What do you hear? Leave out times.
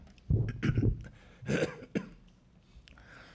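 A man coughing and clearing his throat into a podium microphone.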